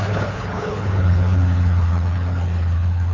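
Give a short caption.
Mercedes-Benz 290 GD's five-cylinder diesel engine working through snow as the vehicle drives towards and past the camera, its note rising and falling as it builds to a peak.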